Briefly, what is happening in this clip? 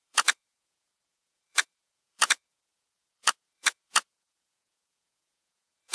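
Computer mouse clicking: single sharp clicks and a few quick double clicks at irregular intervals, about twenty in all, with dead silence between them.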